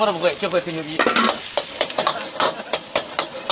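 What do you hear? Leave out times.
Rice and green vegetables stir-fried in a wok: steady sizzling, with the metal ladle scraping and clanking against the wok in frequent, irregular sharp strikes.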